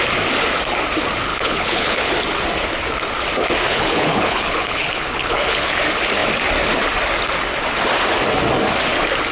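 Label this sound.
waves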